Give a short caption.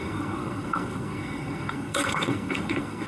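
Clear plastic protective film being peeled off a smartphone and handled, crinkling and crackling in quick, uneven clicks.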